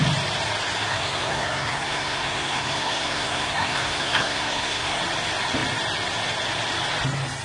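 Mutton pieces and fat sizzling steadily in a hot karahi, with a brief low thump right at the start; the sizzle eases a little about six and a half seconds in.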